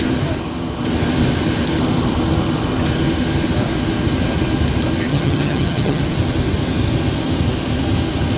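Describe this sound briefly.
Steady rumble inside a Boeing 737 cockpit as the airliner taxis on its jet engines, with a steady low hum running through it.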